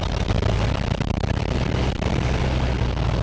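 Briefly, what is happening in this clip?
Cessna 172's piston engine and propeller running steadily, heard from inside the cabin.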